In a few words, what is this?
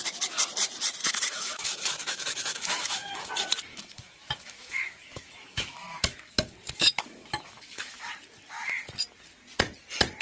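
fish scaling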